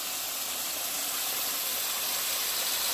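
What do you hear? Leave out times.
Electrically pumped home waterfall running: a steady rush of falling water that grows slightly louder.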